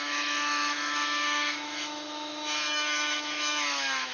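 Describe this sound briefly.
Delta benchtop thickness planer running with a steady whine over a rough cutting noise.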